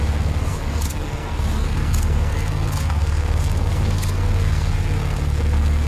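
Steady low rumble of motor traffic, with a few faint, light metallic clicks as a loose motorcycle timing chain is handled.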